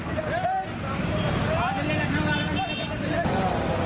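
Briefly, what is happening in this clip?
Bus-stand din: bus engines running and road traffic noise.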